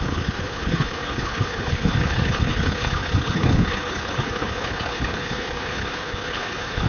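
Motor vehicle engine idling with a steady low rumble. Near the end the level crossing's two-tone warning alarm starts sounding, loud and alternating between two pitches.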